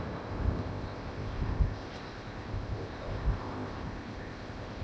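A train running, heard as a steady, noisy rumble with no distinct beats.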